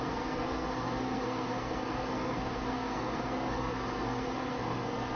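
Soldering fume extractor fan running steadily, an even whir with a constant hum.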